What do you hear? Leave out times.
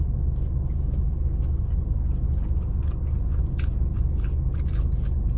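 Close-up chewing of a mouthful of saucy Chinese takeout chicken.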